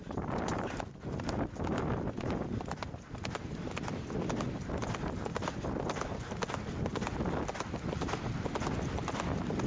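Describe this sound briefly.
Event horse's hoofbeats galloping on turf across a cross-country course, a fast, unbroken run of strides, heard from the rider's helmet-camera microphone.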